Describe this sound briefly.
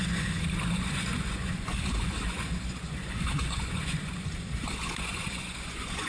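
Sea water sloshing and lapping around a kayak while it is paddled between rocks.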